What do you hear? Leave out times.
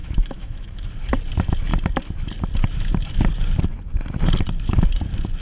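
Mountain bike ridden fast over dirt singletrack: a continuous rumble of tyres on the trail, with constant irregular rattles and knocks from the bike over bumps.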